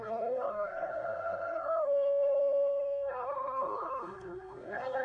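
Several Arctic wolves howling together. Two long howls overlap from the start, the higher one rising, holding and then sliding down. A short wavering call comes in about three seconds in, and more howls rise in and overlap near the end.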